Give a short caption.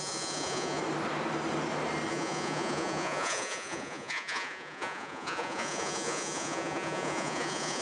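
Forrest Model 480i horizontal band saw running with a steady motor hum while its blade cuts into a round, ribbed plastic workpiece, with high-pitched screeching that rises and falls several times. The workpiece is not clamped, and the blade catches it and turns it in the cut.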